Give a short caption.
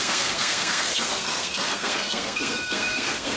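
Steam train running: a steady hiss of steam over clattering on the rails.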